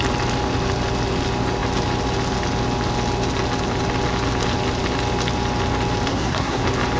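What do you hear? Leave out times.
Water at a rolling boil in a small saucepan of instant ramen noodles: a steady bubbling hiss with faint crackles, over a faint steady hum.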